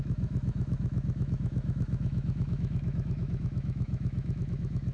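Triumph Speed Twin 1200's parallel-twin engine idling steadily through a Zard full-system ceramic exhaust, an even, rapid low pulse.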